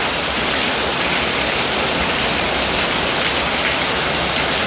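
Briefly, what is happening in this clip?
Steady rain falling on roof and hard ground, with runoff pouring off the roof edge in a stream and splashing below.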